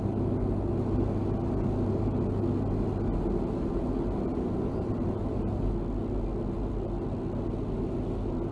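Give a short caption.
Air-conditioning unit running steadily: a constant low hum with several steady tones under a smooth rushing noise.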